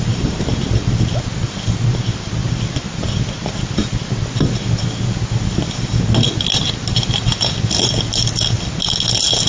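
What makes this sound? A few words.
foil wrapper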